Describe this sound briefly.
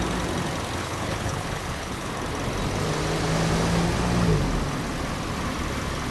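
Car engine idling with a steady low hum over a rushing background noise.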